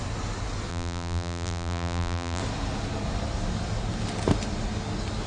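Steady low rumbling background noise, with a few faint ticks and one sharp click about three-quarters of the way through.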